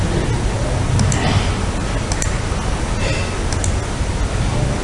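Computer mouse clicking: three sharp clicks, each a quick double tick, over a low steady hum.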